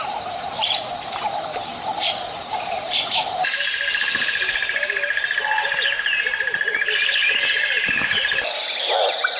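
Wild birds chirping and calling in a spliced nature recording. About a third of the way in it cuts to a dense chorus of birdsong over a steady buzzing trill. Near the end it cuts again to frogs croaking in a regular series, a few a second, with sharp rising calls over them.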